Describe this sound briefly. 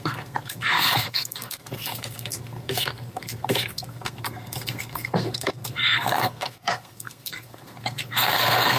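Close-up eating sounds: chewing pork-bone soup meat and rice, with chopsticks clicking and scraping on the bowls in short irregular bursts.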